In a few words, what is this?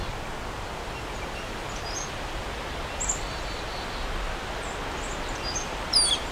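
wind, birds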